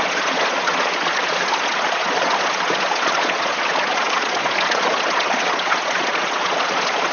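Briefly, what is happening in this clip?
Steady running water, like a gentle stream, at a low even level with no change.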